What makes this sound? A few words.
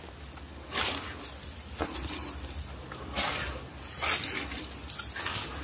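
footsteps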